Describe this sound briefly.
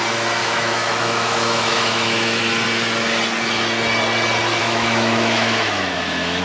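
Backpack leaf blower engine running steadily at high speed with the rush of air from the tube.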